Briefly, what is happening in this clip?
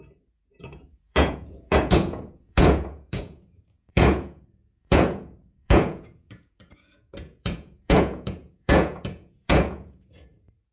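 Hammer striking a rusty steel strap on a small steel anvil, dozens of sharp metallic blows in quick runs as the bent strap is beaten flat.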